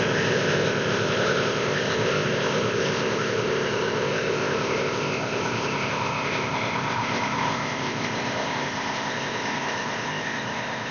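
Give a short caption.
Farm tractor engine running close by at a steady, even speed, with no revving.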